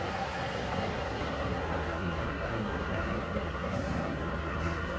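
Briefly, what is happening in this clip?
Steady rumble of a train standing at a station.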